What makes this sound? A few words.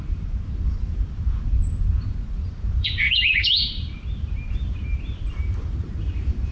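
bird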